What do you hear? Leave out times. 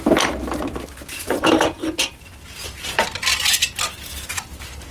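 Metal moped parts and tools clinking and knocking irregularly as the frame, rear shock absorber and front fork are taken apart by hand.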